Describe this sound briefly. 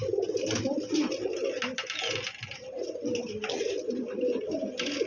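Tournament pigeons cooing almost without pause inside a small wooden nest box.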